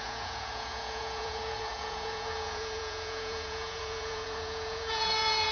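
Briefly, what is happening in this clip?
Trim router on a WorkBee CNC machine running at full speed with a steady high whine, resuming a job after a power outage.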